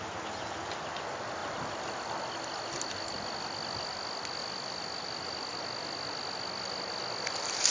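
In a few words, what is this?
footsteps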